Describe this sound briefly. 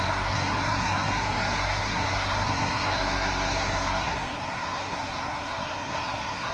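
Heavy truck's diesel engine running steadily as a B-double (Superlink) rig manoeuvres in reverse, its level stepping up and down several times.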